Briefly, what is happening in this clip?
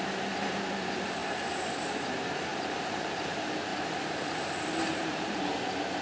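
Diesel engines of a self-propelled modular transporter's power pack units running steadily: a dense mechanical drone whose low tones waver slowly in pitch.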